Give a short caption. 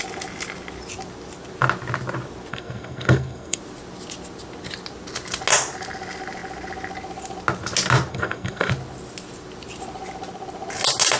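Plastic syringes filled with glitter clay being handled: irregular sharp clicks and taps as they are picked up, pressed and set down on a hard surface, between quieter stretches while the plungers push the clay out.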